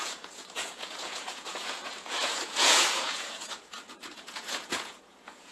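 Styrofoam packaging and a cloth sword bag rustling and rubbing as a bagged katana is pulled out of its foam-lined box, with scattered small clicks and a louder swish about two and a half seconds in.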